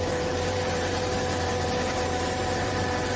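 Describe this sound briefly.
Hydraulic power unit of a vertical baler running steadily: an electric motor and pump giving a constant hum and whine.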